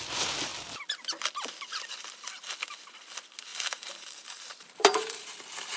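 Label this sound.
unboxing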